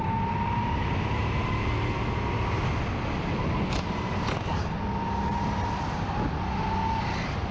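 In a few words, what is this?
kart engine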